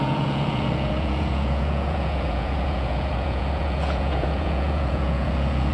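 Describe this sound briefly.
SANY SY75C mini excavator's diesel engine running steadily while the machine digs and swings.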